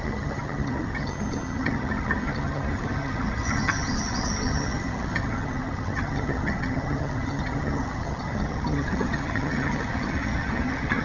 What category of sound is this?
Soundscapes > Nature